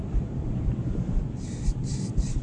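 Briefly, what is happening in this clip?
Low rumble and body-movement noise on a chest-mounted GoPro Hero 6 Black as the wearer walks.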